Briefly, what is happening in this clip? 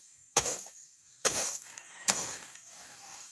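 Lumps of charcoal being pounded to crush them.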